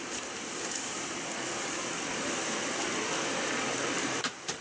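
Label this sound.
spoon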